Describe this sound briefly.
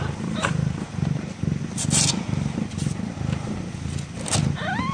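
Mother cat purring steadily while her week-old kittens nurse, a continuous low pulsing rumble.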